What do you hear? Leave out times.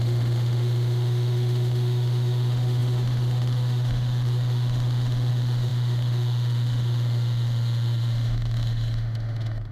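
BMW K1100LT's inline-four engine under way, with rushing wind: two short bursts of acceleration, each rising in pitch.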